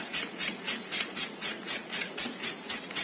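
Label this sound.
grater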